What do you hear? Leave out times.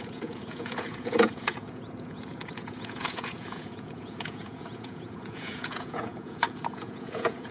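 Scattered short, sharp taps and rustles from a plastic crate of live, freshly caught fish, eels and shrimp being handled, over a steady background hiss.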